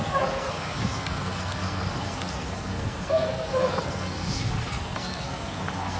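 A bird calling in short, level honking notes, mostly in pairs, a few times over a steady low background of flowing water.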